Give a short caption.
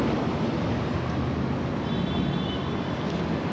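Steady street traffic noise from cars passing on a wide avenue, mixed with wind rumbling on the microphone.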